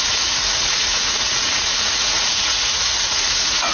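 Marinated steak strips searing in a hot cast-iron skillet as more pieces are laid in with metal tongs: a steady sizzling hiss, with a short tap near the end. The sizzle starting right away is the sign that the pan is hot enough to sear.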